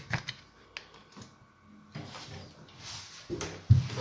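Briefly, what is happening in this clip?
Handling noises at the base of a built-in kitchen oven.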